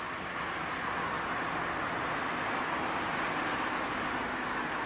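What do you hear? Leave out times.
A car passing on the street.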